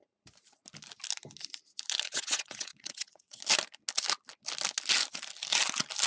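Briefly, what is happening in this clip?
A retail pack of Prizm basketball cards being torn open by hand, its wrapper tearing and crinkling in a dense run of crackles.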